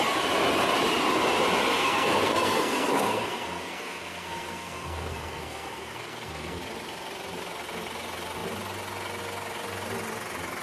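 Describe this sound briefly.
A vehicle passing close by on the road.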